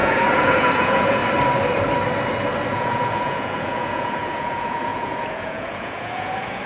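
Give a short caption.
Tatra T3-type electric tram running on wet track in the rain.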